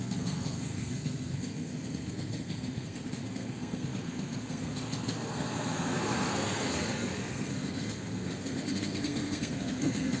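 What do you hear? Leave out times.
Vehicle engine idling steadily close by, a low even rumble.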